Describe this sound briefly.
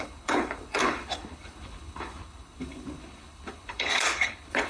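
Clicks, knocks and short metal rattles of a three-jaw lathe chuck being unscrewed from the Logan 10" lathe's threaded spindle nose and lifted off.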